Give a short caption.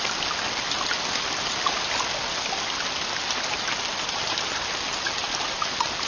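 Heavy rain falling steadily on a tent roof: a dense, even hiss with many individual drops ticking through it.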